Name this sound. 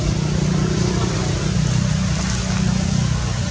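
background noise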